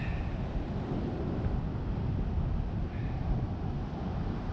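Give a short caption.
Wind buffeting the microphone over the wash of surf running up the sand, a steady rumbling hiss.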